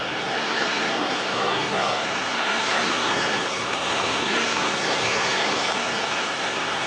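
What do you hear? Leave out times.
Boeing 747 jet engines running as the airliner passes.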